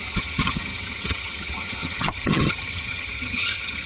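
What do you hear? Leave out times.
Water running over a wet rock face, a steady rushing hiss.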